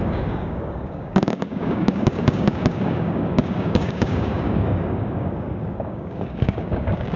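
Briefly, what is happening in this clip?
Aerial firework shells bursting in a loud barrage.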